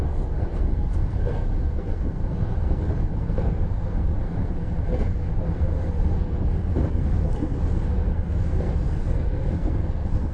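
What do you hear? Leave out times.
Hankyu electric train running at speed, heard from inside the front car: a steady rumble of wheels on rail with irregular clicks from rail joints and points.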